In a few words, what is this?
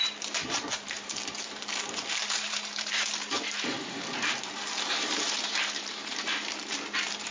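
plastic bag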